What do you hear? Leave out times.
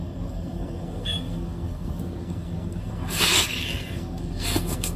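Wet eating sounds from marinated octopus over a steady low hum.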